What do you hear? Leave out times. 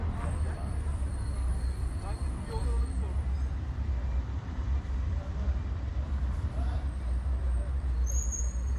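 Busy street ambience.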